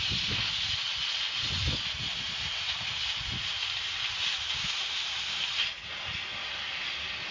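Cutting torch burning through a steel anchor chain: a loud, steady hiss from the cutting jet with irregular low pops. The hiss drops briefly about five and a half seconds in, then resumes.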